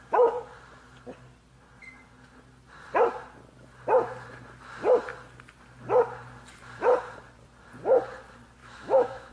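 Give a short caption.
A canine barking: a quick run of barks.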